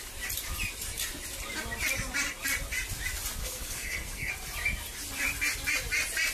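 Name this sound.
duck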